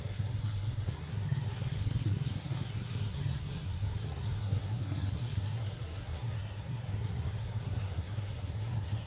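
Steady low outdoor rumble with a faint hiss over it, with no distinct events.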